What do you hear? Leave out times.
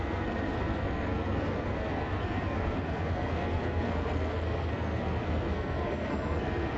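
ALCO-built Renfe 321-series (ex-2100) diesel locomotive running as it hauls a train slowly past, its engine's low drone growing stronger as it comes close, with some wheel squeal from the rails.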